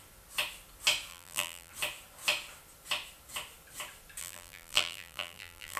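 Kitchen knife chopping on a wooden cutting board: short, sharp knocks at a steady pace of about two a second.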